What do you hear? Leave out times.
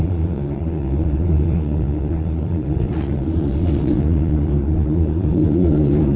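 Running noise heard inside a moving passenger train carriage.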